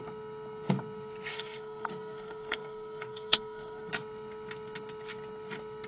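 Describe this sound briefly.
Hand work setting floor tile: scattered clicks, knocks and rubs of tools, tiles and plastic tile-leveling clips being handled, over a steady electrical hum.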